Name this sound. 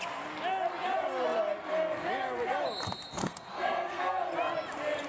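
volleyball game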